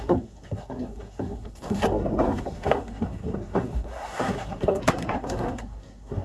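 Calves crowded in a wooden cattle chute shifting and knocking against the boards: irregular thuds, scrapes and bumps of hooves and bodies on wood.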